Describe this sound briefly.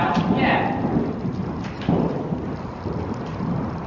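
Hoofbeats of a horse trotting and cantering on soft dirt arena footing.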